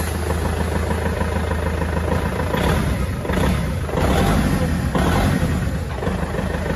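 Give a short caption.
Kubota L4508 tractor's diesel engine idling steadily.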